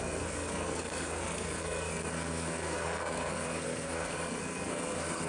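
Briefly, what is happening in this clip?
AgustaWestland AW169 twin-turbine helicopter hovering close to the ground, with a steady low rotor beat under a turbine whine.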